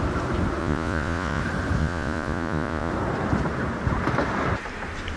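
Gale-force wind rushing over the boat and buffeting the microphone, a dense fluctuating roar. About four and a half seconds in it drops abruptly to a quieter sound with a few light ticks.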